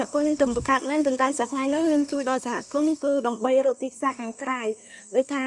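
A woman talking in a higher-pitched voice over a steady, high-pitched drone of insects. The voice and the drone begin together, suddenly, just after the start.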